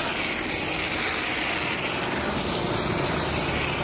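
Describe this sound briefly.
Foam nozzle of a car-wash foaming shampoo machine spraying thick, dense foam in a steady hiss, with a low hum underneath.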